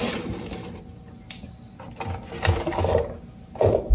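Whole hot peppers being dropped by hand into a plastic blender jar: scattered soft knocks and thuds with some rustling, the loudest knock near the end.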